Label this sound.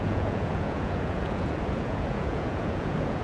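traffic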